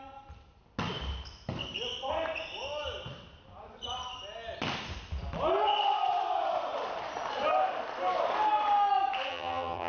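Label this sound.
volleyball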